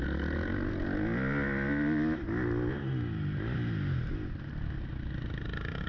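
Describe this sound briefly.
Motocross bike engine heard from on board, revving up and dropping back over and over through gear changes and corners.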